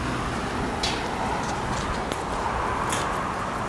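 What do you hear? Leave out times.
Honda CR-V creeping forward at walking pace with its engine running: a steady low rumble with a few faint sharp ticks.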